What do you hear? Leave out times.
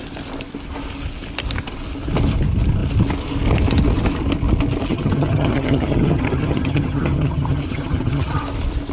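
Mountain bike being ridden over a dirt trail: wind buffeting the microphone over the rumble of the tyres, with scattered rattling clicks from the bike.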